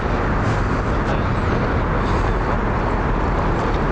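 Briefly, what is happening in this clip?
Steady, loud rushing outdoor noise with no distinct events, strongest in the low and middle range.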